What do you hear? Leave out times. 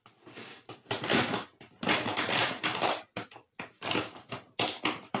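Brown kraft-paper mailer bag crinkling and rustling as it is handled, squeezed and pulled at to open, in irregular bursts with brief pauses.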